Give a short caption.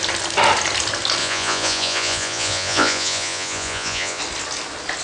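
Eggplant pieces deep-frying in hot oil.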